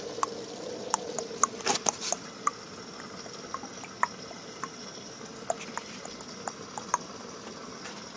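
Aquarium water dripping and bubbling: irregular small drips and bubble pops over a faint steady hum, with a brief louder splash about two seconds in.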